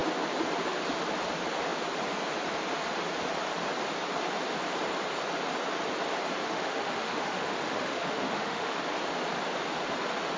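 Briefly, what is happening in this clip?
Steady, unbroken rushing of flowing water.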